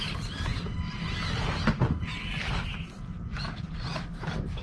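Axial SCX24 micro RC crawlers' small electric motors and geared drivetrains whirring as the throttle is worked on and off, with a few clicks from the trucks on the dirt.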